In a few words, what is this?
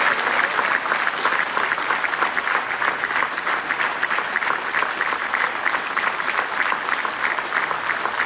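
audience applause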